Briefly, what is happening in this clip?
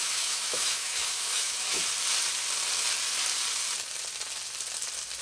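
Sliced garlic and mushrooms sizzling in hot olive oil in a nonstick frying pan, stirred with a wooden spatula that knocks against the pan a few times.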